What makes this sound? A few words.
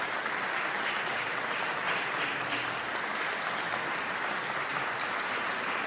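applause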